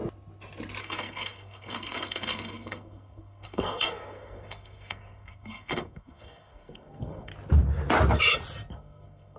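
A ceramic plate and a metal fork handled on a table: soft rustling, then sharp clinks of the fork against the plate about three and a half and five and a half seconds in. A heavier knock and clatter of the plate comes about seven and a half seconds in.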